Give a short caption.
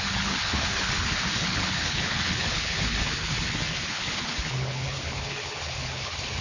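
N-gauge Nagoya Tsurumai Line 3000 series model trains running on the layout track: a steady high hiss and whir of motor and wheels.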